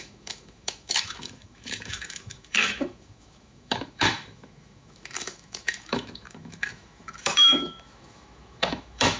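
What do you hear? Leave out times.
Eggs tapped against the rim of a bowl and cracked open one after another: a string of sharp knocks and clicks.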